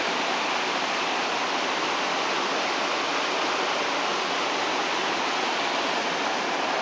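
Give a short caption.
Creek water rushing over a small cascade between boulders: a steady, even rush that does not change.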